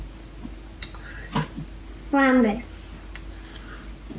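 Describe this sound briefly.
A child eating potato chips and licking his fingers: a few sharp, separate mouth clicks and smacks.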